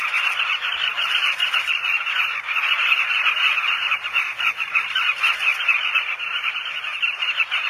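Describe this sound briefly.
Breeding colony of southern carmine bee-eaters calling all together: a dense, unbroken chatter of many short overlapping calls.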